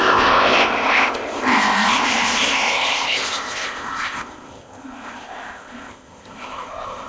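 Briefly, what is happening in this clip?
A competition car's engine revving hard on a dirt course, its pitch rising and falling again and again with throttle and gear changes.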